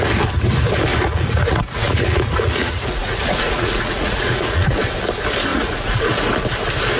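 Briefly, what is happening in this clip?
Cow tearing and chewing grass close to the microphone: a dense crunching and rustling with a low rumble underneath.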